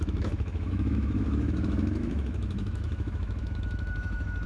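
Motorcycle engine idling steadily, a low, evenly pulsing rumble.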